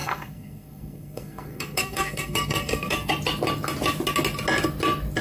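Metal spoon stirring a marinade in a small bowl, clinking quickly and repeatedly against the bowl. The stirring starts about two seconds in after a brief quiet.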